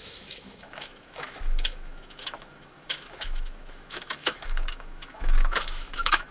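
Scattered light metallic clicks and taps as a strip of trim coil is slid, measured and set in a sheet-metal brake, with several dull low thumps from the handling.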